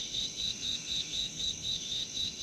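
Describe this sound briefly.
Night chorus of crickets and other insects: a steady high trill with a fast, even pulsing chirp over it.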